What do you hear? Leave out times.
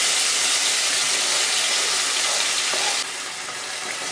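Chopped onion, tomato and Scotch bonnet pepper hitting hot oil in a stainless steel pan.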